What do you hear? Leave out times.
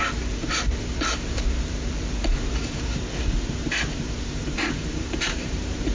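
Sharpie felt-tip marker drawing quick short dashes on a yellow legal pad.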